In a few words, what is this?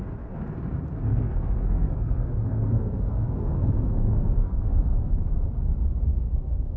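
rumble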